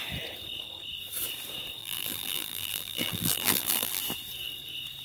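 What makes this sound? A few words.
cricket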